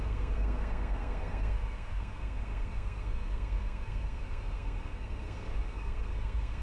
U-Bahn / subway Klosterstr. Berlin. this is a very quiet station out of business hours. sunday evening station ambience, buzz of electric devices, trains passing